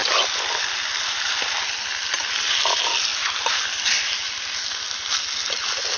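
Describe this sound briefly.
Catfish steaks sizzling in hot oil and chili paste in a clay pot, a steady hiss with scattered crackles. A utensil scrapes and knocks against the pot now and then.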